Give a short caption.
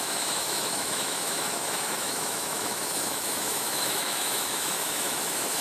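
Aerosol freeze spray hissing in long continuous blasts.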